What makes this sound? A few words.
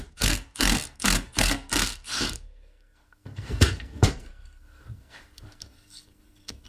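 cordless drill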